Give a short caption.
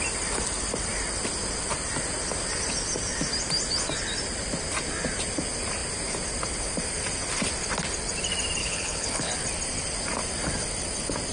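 Insects chirping in a steady high-pitched outdoor chorus, with faint scattered clicks.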